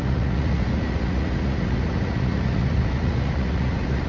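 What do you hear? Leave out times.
A single-engine piston airplane's engine and propeller drone steadily, heard inside the cockpit. The engine note shifts several times as power is adjusted on the approach to landing.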